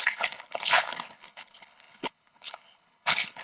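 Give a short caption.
Foil trading-card pack wrapper being torn open and crinkled.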